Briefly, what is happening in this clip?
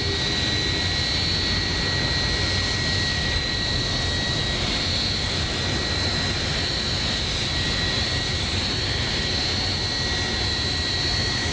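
Airbus A320 jet engines running at taxi idle: a steady rushing noise with a high whine on top.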